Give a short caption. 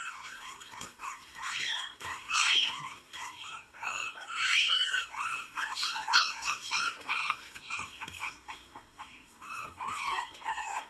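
Litter of 40-day-old Shih Tzu puppies whining and yipping in quick, high-pitched cries, overlapping through most of the time.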